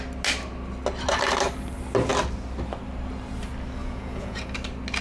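Plastic back cover of an Energizer E241s feature phone being pried off by hand: two sharp snaps as the clips let go, a clattery rattle, a harder knock about one and a half seconds in, then a few light clicks.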